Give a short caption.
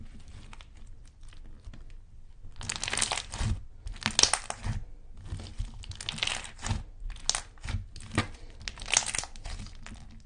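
Hands kneading and pressing a slime, giving irregular bursts of crackling pops.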